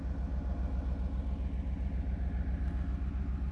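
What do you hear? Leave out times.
Soviet M62 diesel locomotive's two-stroke V12 diesel engine idling steadily, with a fast, even beat.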